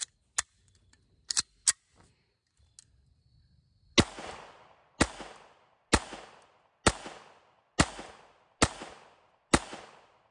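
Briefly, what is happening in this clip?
A few sharp metallic clicks as the magazine is seated in a Makarov PM pistol.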